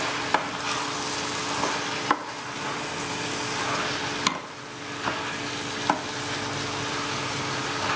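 Wooden spoon stirring spaghetti squash, chickpeas and spinach in a stainless steel sauté pan over the heat: a soft, steady sizzle with four sharp knocks of the spoon against the pan.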